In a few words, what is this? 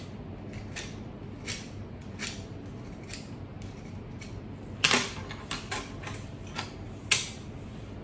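pencil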